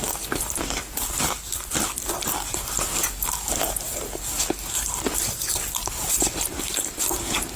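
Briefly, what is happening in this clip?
Close-miked chewing and crunching of Chinese loess clay: a dense run of sharp crunches as the clay pieces break between the teeth.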